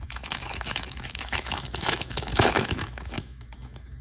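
Crinkly wrapper of a 2024 Bowman Baseball trading-card pack being torn open and crumpled by hand. The dense crackling lasts about three seconds, then dies down to light handling.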